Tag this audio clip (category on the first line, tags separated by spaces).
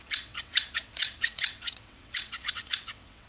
Sound effects > Objects / House appliances
snip stationary scissors scissor sharp